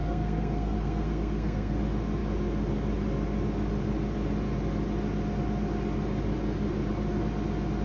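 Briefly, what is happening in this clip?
Skid steer engine running steadily at constant speed, with a few brief clicks.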